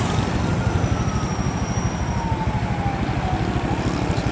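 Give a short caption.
Heavy diesel truck engine, a Hino, running with a steady hum.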